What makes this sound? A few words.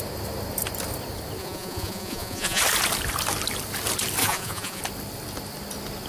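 water splash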